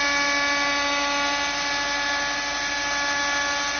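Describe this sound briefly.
Cybertronic CNC router spindle running with a steady high whine over the hiss of the dust extraction, as a cone-shaped bit mills the raised edge of a solid-wood panel.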